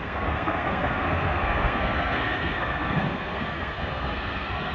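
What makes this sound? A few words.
jet engine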